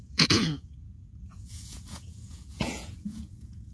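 A person coughing close to the microphone: one loud cough about half a second in, and a second, weaker cough about three seconds in.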